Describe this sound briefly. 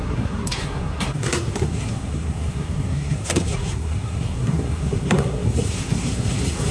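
Steady low rumble of commercial kitchen equipment, with a few short metal clinks and knocks from a strainer and pots.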